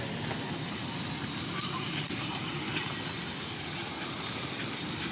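Steady rain falling on rainforest foliage, with two sharp drip clicks about one and a half seconds in.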